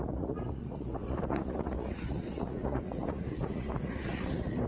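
Wind buffeting hard on a moving phone microphone, a dense rumble full of uneven thumps, mixed with passing motor traffic; a motorcycle goes by close in the second half.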